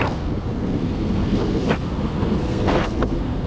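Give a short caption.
Wind buffeting the microphone of a camera on a moving bicycle.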